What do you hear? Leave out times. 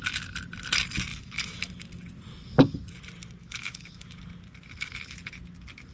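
Metal pliers clicking and clinking against a small topwater lure's treble hooks as the hooks are worked out of a bass's mouth.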